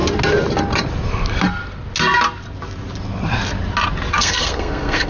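A length of aluminium extrusion being handled: knocks, clinks and short scraping rubs of the tube, the loudest scrape about one and a half seconds in.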